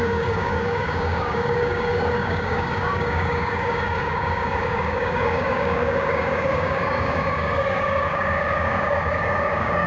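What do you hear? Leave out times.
Vancouver SkyTrain car running along its elevated guideway, heard from inside. It makes a steady rumble with a whine of several tones from its linear induction motors. The tones drift slowly in pitch.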